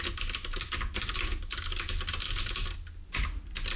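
Typing on a computer keyboard: a quick run of keystrokes that pauses briefly near the end, followed by a single key click.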